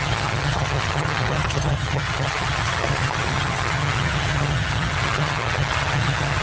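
Steady rushing noise with a heavy low rumble on a handheld camcorder's microphone, with scattered small clicks of the camera being handled.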